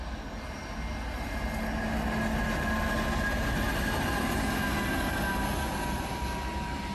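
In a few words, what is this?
freight train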